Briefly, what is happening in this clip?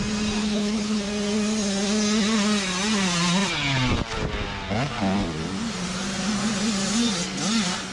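Youth dirt bike engines revving hard as the riders climb a dirt trail, the pitch rising and falling again and again, with more than one bike running at once.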